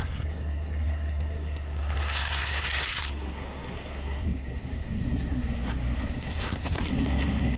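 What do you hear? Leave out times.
A car tyre rolls slowly over small objects and crushes them, over the low hum of the idling engine.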